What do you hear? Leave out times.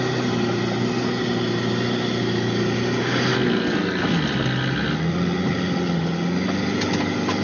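An off-road vehicle's engine revs hard as it labours through deep snow. The engine note rises and falls several times as the driver works the throttle.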